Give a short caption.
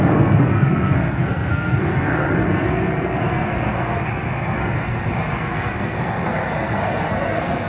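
Aircraft engine noise from a plane passing the spotting position.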